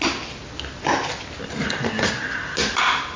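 Snap-on lid of a small plastic tub being pried open by hand: a few sharp plastic clicks and snaps, the last two close together near the end.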